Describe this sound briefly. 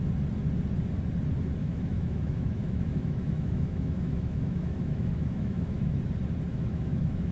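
Steady low rumbling noise with no distinct events and no change in level.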